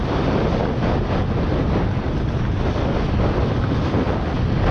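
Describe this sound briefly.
Wind buffeting the action camera's microphone during a downhill ski run, with skis hissing and scraping over groomed snow.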